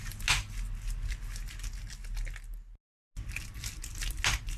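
A fork mashing and stirring mayonnaise-dressed potato salad in a china plate: soft squishing and scraping, with a sharp clink of the fork against the plate under half a second in and again near the end. The sound drops out completely for a moment a little past halfway.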